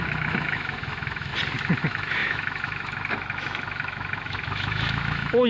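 Engine of a homemade sugarcane-spraying tractor running steadily at a low idle. A voice starts near the end.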